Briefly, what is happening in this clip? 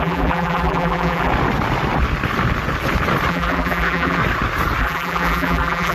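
A passenger train running through a railway tunnel, heard from an open coach doorway: a steady, loud rumble of wheels on rails and rushing air, closed in by the tunnel walls.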